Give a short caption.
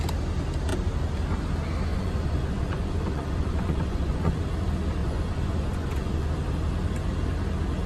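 Steady low mechanical drone, like an idling motor.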